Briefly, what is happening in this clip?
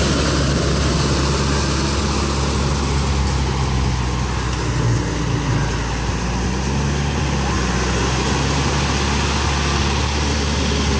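Yanmar YM351A tractor's diesel engine running steadily under load as its rotary tiller churns through a flooded, muddy paddy field, with a constant hiss of churned mud and water over the low engine note.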